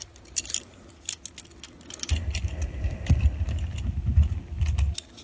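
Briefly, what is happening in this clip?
Small plastic clicks and snaps of a Transformers Siege Chromia action figure's joints and parts being moved by hand during transformation.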